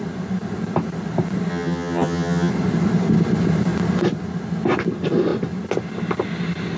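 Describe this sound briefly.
Soundtrack of a video playing through a Caliber RMD579DAB-BT car head unit's stereo speakers: a steady low rumble with scattered clicks.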